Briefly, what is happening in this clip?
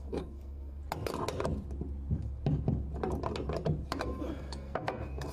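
Irregular metallic clicks and clinks in clusters from a hand rivnut setting tool being worked, drawing a rivnut up tight in a hole in sheet metal.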